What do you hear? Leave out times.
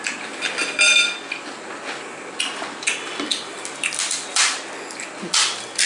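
Crisp fuchka (panipuri) shells cracking and crunching as they are broken open and bitten, mixed with steel spoons clinking against glass bowls as tamarind water is spooned in and drips. Sharp, irregular clicks throughout, with a couple of brief ringing clinks.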